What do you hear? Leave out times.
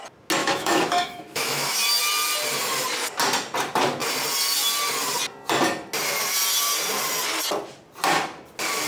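DeWalt metal-cutting chop saw cutting through steel square tube, in a series of long cuts with short pauses between them.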